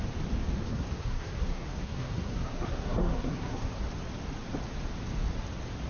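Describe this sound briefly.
Steady rain with thunder rumbling several times.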